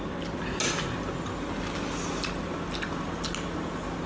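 A metal fork clicking against a plate: one sharp click about a second in, then a few fainter ones, over quiet chewing.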